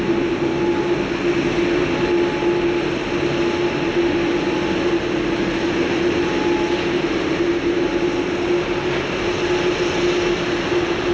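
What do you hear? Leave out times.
Boeing 787-8 jet engines running at idle as the airliner moves off after pushback: a steady, even noise with one constant hum-like tone held throughout.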